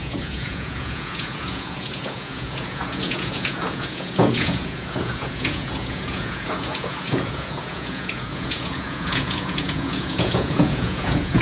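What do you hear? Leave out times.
Water spraying from a handheld pistol-grip bath sprayer onto a dog's coat in a grooming tub.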